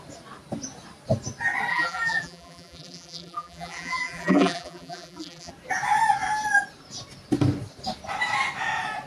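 A rooster crowing in the background, three calls of about a second each, mixed with wooden blocks knocked down onto a workbench; one sharp knock near the middle is the loudest sound.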